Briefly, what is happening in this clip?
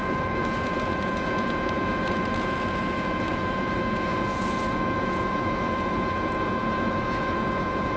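The cruise ferry Silja Symphony's engines and machinery running steadily as she manoeuvres away from the quay: a constant drone with a steady whine over it.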